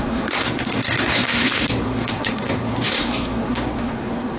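Paper sleeve of disposable wooden chopsticks crinkling and tearing as it is pulled off, in short irregular rustles and clicks, with the wood clicking in the hands.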